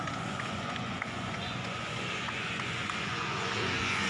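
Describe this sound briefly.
Road traffic noise from small motorcycles passing close by, their engines changing pitch as they go by, over steady road noise. A steady high whine runs underneath.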